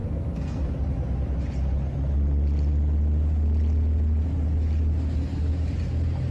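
Diesel railcar, a JR Kyushu KiHa 40-series unit, pulling away from a station: its diesel engine runs with a loud, steady low drone, and a light click comes about once a second.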